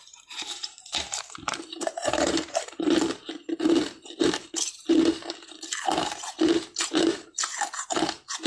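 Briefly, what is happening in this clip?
A chunk of ice being bitten and crunched between the teeth, close to the microphone.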